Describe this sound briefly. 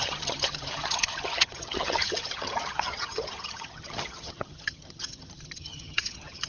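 Water sloshing and lapping against a kayak hull.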